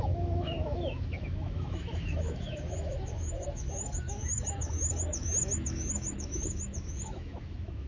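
Flock of chickens clucking as they feed, over a steady low rumble. From about two seconds in, a high chirp repeats quickly, about three a second, for some five seconds.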